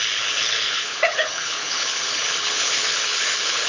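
Vacuum cleaner running, air hissing steadily through the plastic hose wand held against a person's lips.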